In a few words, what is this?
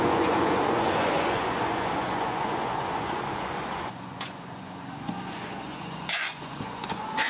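road traffic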